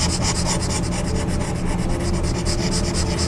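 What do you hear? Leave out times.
Stylus scratching on a drawing tablet in runs of short sketching strokes.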